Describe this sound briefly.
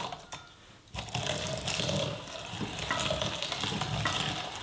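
Kitchen preparation sounds: stirring, with utensils knocking against bowls and pans, in several short stretches that change abruptly.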